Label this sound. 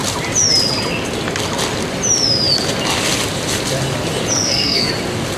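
bird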